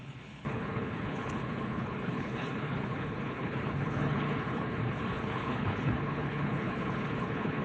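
Car running along a road, heard from inside the cabin: a steady hum of engine and tyre noise. It starts abruptly about half a second in, after a quieter stretch.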